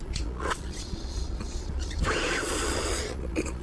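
A few light clicks, then about two seconds in a long, hissy draw of about a second as smoke is pulled in through a smoking pipe.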